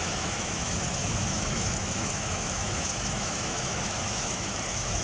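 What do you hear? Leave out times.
Rain falling steadily on a paved courtyard and stone porch, an even hiss of rain with no change.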